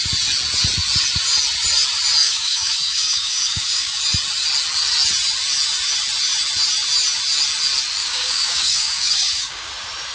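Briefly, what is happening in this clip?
Handheld electric angle grinder running at speed, its disc grinding the rusty steel of an axe head: a steady high-pitched whine with a grinding hiss. It dips briefly a few times as the disc eases off the metal.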